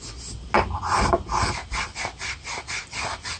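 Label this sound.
steel wool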